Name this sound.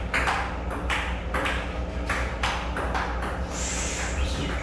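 table tennis ball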